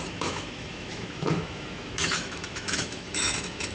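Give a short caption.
A steel spoon stirring milk with food colouring in a small glass bowl, clinking against the glass.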